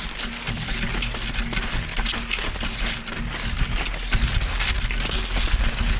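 Wind buffeting the action camera's microphone with an uneven low rumble, over the swish and crunch of cross-country skis and poles in snow, with a few sharper crunches from pole plants.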